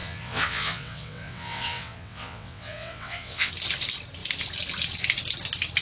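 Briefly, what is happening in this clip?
Water poured from a scoop over raw fish pieces in a plastic dish, splashing and dripping as they are rinsed by hand and running off onto a wet concrete floor.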